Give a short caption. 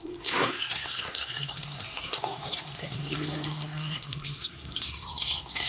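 Water pouring from a garden hose onto bare ground, splashing and spattering unevenly.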